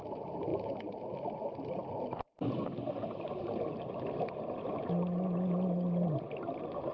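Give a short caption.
Underwater scuba sound: divers' exhaled bubbles gurgling and rumbling steadily, heard muffled underwater.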